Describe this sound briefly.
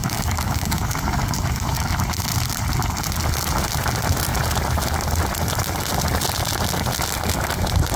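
Open wood cooking fire crackling, with irregular sharp pops.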